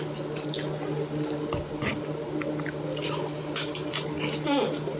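People chewing and slurping forkfuls of instant noodles, faint wet mouth clicks coming irregularly over a steady low hum. Near the end there is one short falling vocal sound.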